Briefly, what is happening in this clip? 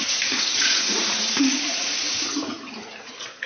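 Bathroom sink tap running while water is splashed onto the face to rinse off face wash.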